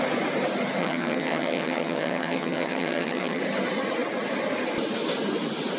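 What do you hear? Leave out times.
Brush-roller potato washing and peeling machine running, with potatoes tumbling and rattling against its rotating brush rollers in a steady, loud mechanical clatter.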